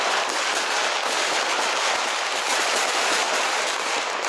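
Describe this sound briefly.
New Year's Eve fireworks going off all around: rockets and firecrackers banging and crackling.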